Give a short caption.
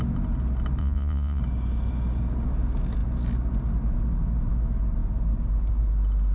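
BMW roadster driving on the road: steady low engine rumble with tyre and wind noise, the engine note rising and falling a few times with speed and gear changes.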